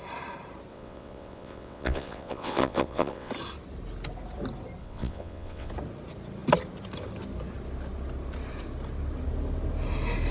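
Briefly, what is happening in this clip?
Inside a car.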